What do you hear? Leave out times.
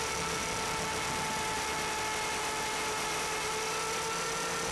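Align T-Rex 500 electric RC helicopter's motor and rotors running loudly with a steady whine, heard from its onboard camera.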